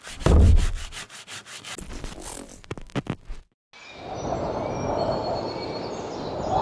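Quick, regular rubbing strokes on wood, about seven a second, with a low thump about half a second in. After a brief break comes a steady outdoor rush with birds chirping.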